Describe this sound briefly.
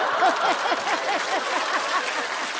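A studio audience laughing and clapping at a stand-up joke, with many voices chuckling at once over a patter of applause.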